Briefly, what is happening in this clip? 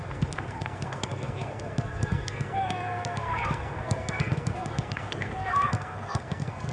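Soccer balls being kicked and passed on artificial turf: a string of sharp, irregular thuds from several balls at once. Faint distant voices call in the background.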